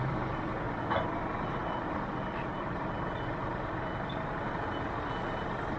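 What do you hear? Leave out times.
Truck reversing alarm beeping at an even pace, a single high tone, over a diesel engine running steadily.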